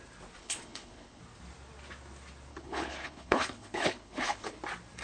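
A metal spoon knocking and scraping against a mixing bowl and a metal muffin tin as batter is spooned out. There is a single click about half a second in, then a run of sharp knocks, roughly three a second, in the second half.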